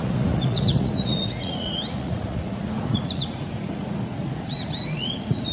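Birds chirping outdoors: short, high notes in a few quick clusters over a steady low background rumble.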